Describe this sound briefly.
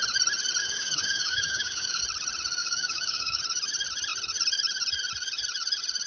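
Redcat Everest 10 RC rock crawler's electric motor and gears whining as it drives through snow.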